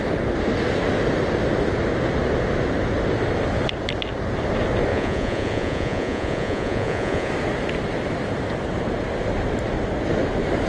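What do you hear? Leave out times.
Ocean surf breaking and washing over rocks, a steady rushing roar with wind buffeting the microphone.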